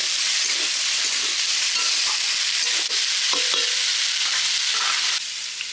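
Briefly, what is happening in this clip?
Sliced bitter gourd sizzling loudly in hot oil in a steel kadhai.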